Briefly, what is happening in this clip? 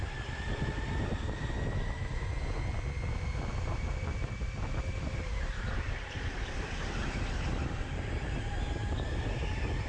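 Electric go-kart driven hard, heard onboard.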